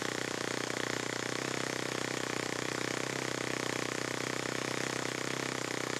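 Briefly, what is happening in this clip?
O.S. FS-20 single-cylinder four-stroke glow engine on a model airplane running on a test stand run, smooth and even, like new.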